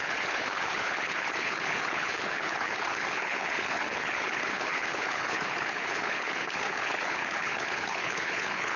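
Audience applauding, a dense, steady clapping that starts just after the speaker's thanks.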